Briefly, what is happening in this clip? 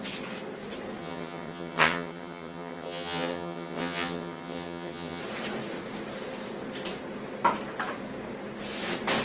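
Scattered knocks and clatter of masonry rubble being gathered up, over a steady low hum.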